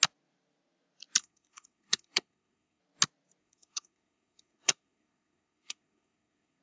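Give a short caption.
Computer keyboard keystrokes.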